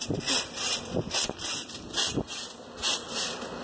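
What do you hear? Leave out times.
Jumping on a trampoline.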